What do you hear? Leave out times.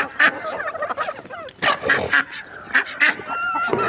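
A mixed flock of chickens, ducks and guinea fowl calling as they feed: many short, overlapping clucks, duck calls and sharp calls in quick succession.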